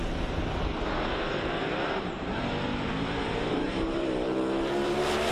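Drag racing car engine at full throttle on a pass down the strip, its pitch climbing steadily through the middle of the run and then holding high until it cuts off suddenly at the end.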